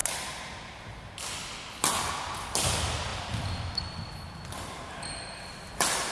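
Badminton racquets striking a shuttlecock in a rally: a series of sharp cracks roughly a second apart, each followed by a short echo in the large hall.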